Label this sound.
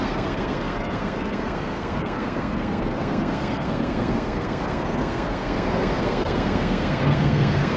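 ocean waves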